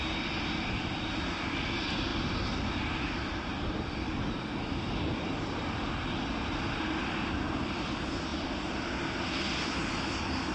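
Airliner engines running steadily: a constant, even noise that neither rises nor falls.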